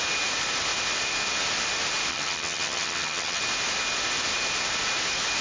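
Steady loud FM receiver hiss from a software radio demodulating wide FM on 70.76 MHz, with a faint steady high whistle in the noise and no station programme audible.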